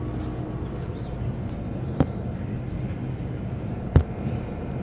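Steady low hum of running refrigeration equipment, with three sharp clicks or knocks, the second the loudest.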